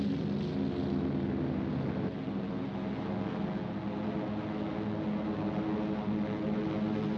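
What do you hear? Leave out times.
Propeller-driven bombers' piston engines droning, the pitch sweeping down and up as aircraft pass. The engine sound changes abruptly a few times.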